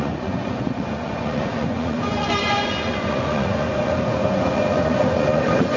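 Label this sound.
train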